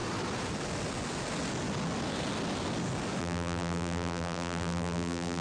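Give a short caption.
Loud, steady rush of freefall wind blasting over a skydiving camera's microphone, dipping slightly a couple of times as the camera flyer shifts position.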